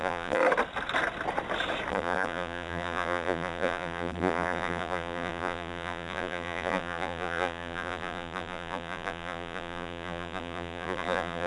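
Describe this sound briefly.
Gusting wind over a radio-controlled sailing yacht, picked up by a camera on its deck, with the rigging rattling and ticking.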